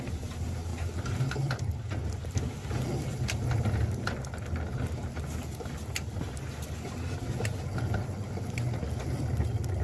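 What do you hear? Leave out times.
7½-inch gauge miniature locomotive running steadily as its plow pushes through heavy, wet snow, with scattered clicks and knocks over a low drone.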